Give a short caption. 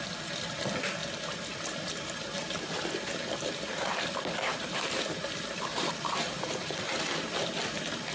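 Hot water running from a faucet into a nearly empty plastic cooler, a steady rush splashing on the plastic bottom.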